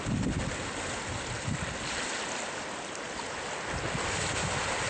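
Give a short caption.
Wind blowing over the microphone.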